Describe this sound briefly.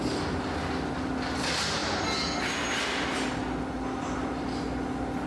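Steady machine hum in a railway inspection shed.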